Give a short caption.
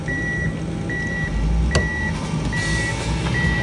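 Snowcat backing up.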